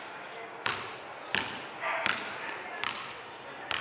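A series of sharp knocks, five in all, at about one every three-quarters of a second, each with a short ringing tail.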